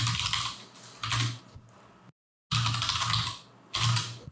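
Typing on a computer keyboard: rapid keystrokes in several short flurries with brief pauses between.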